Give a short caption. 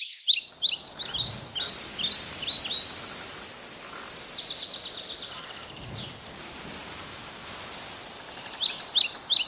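Songbirds singing in repeated quick chirping, trilling phrases.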